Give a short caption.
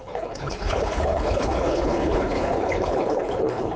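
Underwater bubbling and rushing of a scuba diver's exhaled air, rising past the mask and regulator in surges as he breathes out and blows air into the mask to clear it of water.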